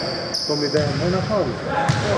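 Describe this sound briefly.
Basketball game sounds in a large, echoing gymnasium: a ball bouncing on the court, players' shouted voices and short high squeaks.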